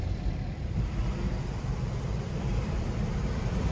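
Steady low rumble of a car driving, engine and road noise heard from inside the car.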